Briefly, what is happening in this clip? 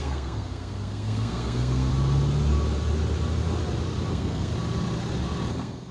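Vehicle engines labouring and revving up and down as trucks and a pickup climb a steep hairpin.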